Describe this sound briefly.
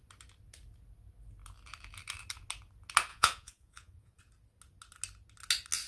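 Plastic casing of a Logitech Z906 remote control being pried open: a run of sharp clicks and scraping.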